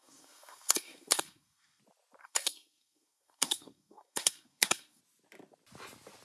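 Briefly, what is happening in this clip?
Nail gun firing nails into solid wood planks.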